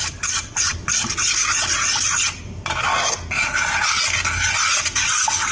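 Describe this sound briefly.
Metal spoon stirring a hot coffee and cacao mixture in a stainless steel saucepan, scraping and clinking against the pan in quick repeated strokes.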